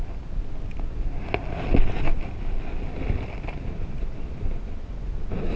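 Wind rumbling on the camera microphone, with a sharp handling knock about one and a half seconds in and a weaker click just before it.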